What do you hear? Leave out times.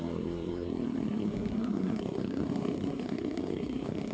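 Racing kart engine running at speed, its pitch dropping and climbing again as it slows and accelerates.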